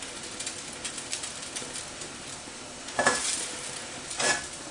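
Water boiling in a stainless pot beneath a frying pan set on it as a double boiler, a steady hiss with faint crackling. About three seconds in and again near the end, the metal pan clinks and scrapes against the pot rim.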